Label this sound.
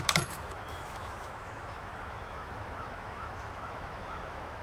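rifle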